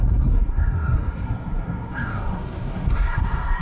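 Domestic cat meowing as it walks up: two short meows, then a longer, steady meow starting about three seconds in, over a low rumbling noise.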